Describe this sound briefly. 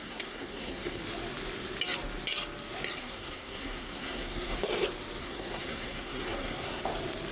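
Sliced onions, garlic and dried chillies sizzling in oil in a large metal wok, with a metal spatula scraping and clicking against the pan as they are stirred.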